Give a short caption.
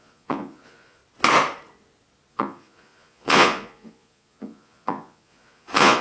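Hammer striking a wooden block held against a drill press chuck, tapping the chuck onto its Jacobs taper arbor so the friction fit seats.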